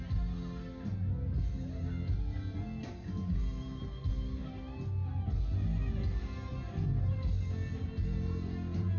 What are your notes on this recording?
anti-nuclear protesters, Former Vice President speech, Sony PCM D50 + Soundman OKM II